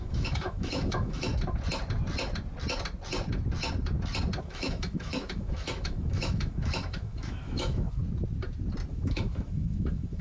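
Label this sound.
ratchet wrench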